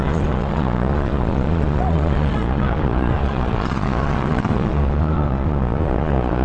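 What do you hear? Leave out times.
Busy street noise around a large group bike ride: indistinct voices of the crowd mixed with running vehicle engines and traffic.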